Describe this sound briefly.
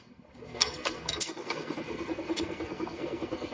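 Two-post hydraulic press bending steel plates into L brackets.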